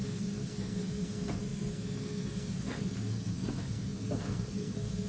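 Steady machine hum and hiss of a commercial kitchen, with a few light knocks from buns and plates being handled on the steel counter.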